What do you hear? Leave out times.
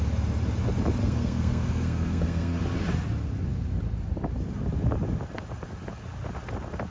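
Steady low rumble of a road vehicle's engine and tyres while riding along.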